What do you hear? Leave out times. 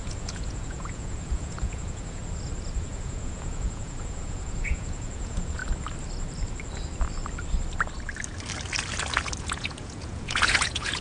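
Shallow muddy water trickling through a dug channel into a bamboo fish trap, with a few brief splashes.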